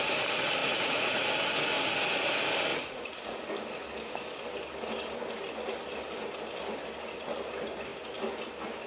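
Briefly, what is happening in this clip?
Girbau commercial front-load washer tumbling a load in water.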